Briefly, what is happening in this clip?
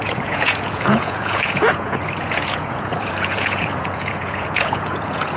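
Kayak paddling: repeated paddle splashes and water drips against an inflatable kayak. Under it.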